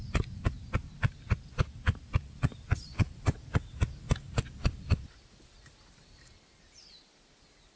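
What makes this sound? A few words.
hammer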